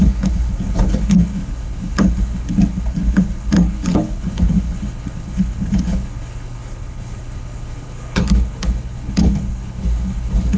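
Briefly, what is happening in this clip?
Screwdriver working the heatsink screws over a desktop CPU cooler: irregular small clicks and taps of metal and plastic, with a steady low hum underneath.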